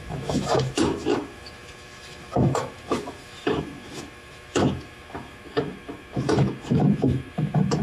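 Irregular clicks, knocks and rubbing from hands working rubber hoses and a spring hose clamp back onto a plastic washer fluid reservoir, with the clamp squeezed and slid back into place.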